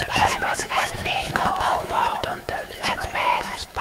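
Whispering voices, breathy, with words that can't be made out.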